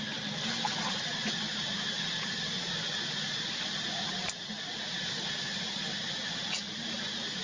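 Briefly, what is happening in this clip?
A baby macaque giving a few short, faint squeaks scattered through.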